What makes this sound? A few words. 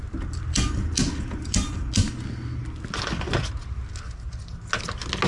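wire handling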